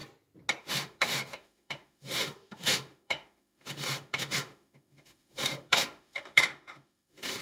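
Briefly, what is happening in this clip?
Lemon rind being grated on the fine holes of a stainless steel box grater, zesting the lemon.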